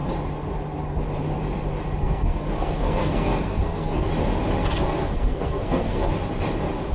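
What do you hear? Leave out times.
Toyohashi Railway 3200-series streetcar running, heard from inside the car.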